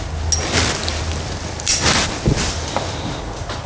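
Spruce branches and needles rustling as hands work in the foliage, with two sharp metallic clicks of a hand tool, the louder one a little past halfway, and a dull knock just after it.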